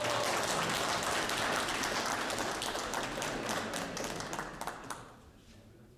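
A small group of people applauding by hand-clapping for about six seconds, then dying away.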